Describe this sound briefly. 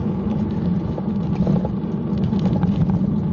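CYC Photon mid-drive ebike motor whining, rising steadily in pitch as the bike picks up speed.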